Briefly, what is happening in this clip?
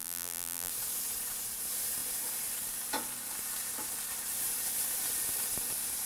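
Garlic, anchovies and red pepper flakes sizzling steadily in hot olive oil in a stainless steel sauté pan as they are stirred with a wooden spoon, frying until the anchovies melt down.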